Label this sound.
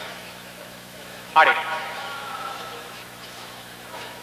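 referee voice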